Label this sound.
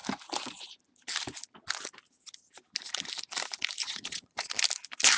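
card pack wrapper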